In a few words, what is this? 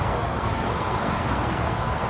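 outdoor ambience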